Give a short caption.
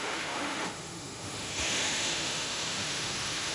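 Henry canister vacuum cleaner running, air rushing through its metal wand and crevice nozzle as it is worked along the skirting board and carpet edge; the rush dips a few times as the nozzle is lifted or pressed against the surface.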